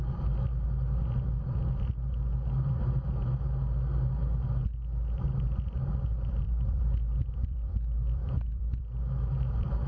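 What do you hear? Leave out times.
Wind buffeting the microphone of an action camera on a road bicycle riding at race speed in a bunch, a loud steady low rumble, with the hiss of tyres on asphalt underneath.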